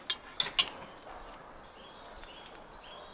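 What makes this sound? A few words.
skewers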